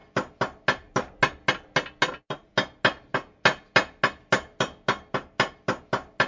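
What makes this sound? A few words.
hammer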